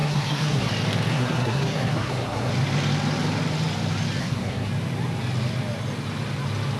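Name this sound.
race car engine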